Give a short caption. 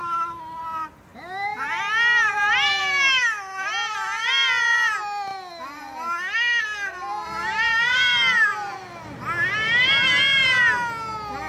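Two domestic cats in a face-off caterwauling: long, drawn-out yowls that waver up and down in pitch, one after another and sometimes overlapping. It is the aggressive threat-yowling of cats squaring up before a fight.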